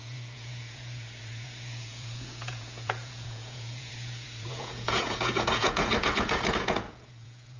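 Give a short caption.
Mixed vegetables sizzling in a pan with a steady hiss over a low pulsing hum, with a few light clicks.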